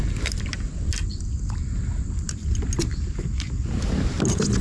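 Small metal clicks and jingles from a snap clip and ring on a coiled lanyard being handled, over a steady low rumble, with a louder brief knock about four and a half seconds in.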